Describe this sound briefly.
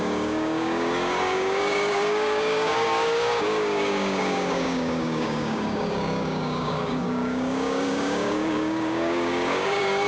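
Race car engine heard from inside the cockpit, climbing in pitch as it accelerates down each straight and falling as the driver lifts off for the turns.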